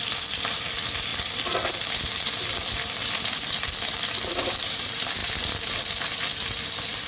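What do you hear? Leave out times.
Hot oil sizzling in a nonstick frying pan as dried red chillies, chopped onions and curry leaves fry in it, with scattered light taps and scrapes of a spoon stirring.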